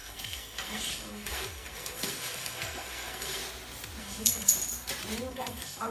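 Light plastic clicks and knocks of LEGO pieces being handled and turned on a LEGO baseplate on a tabletop, with a couple of sharper clicks about two-thirds of the way through.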